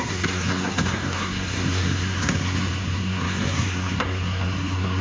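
Flatbed tow truck's engine running steadily at idle, a constant low hum, with a couple of sharp clicks over it.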